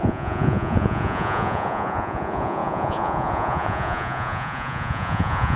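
Cars passing on a highway: steady tyre and road noise that swells as a car goes by about a half to one and a half seconds in, over an irregular low rumble.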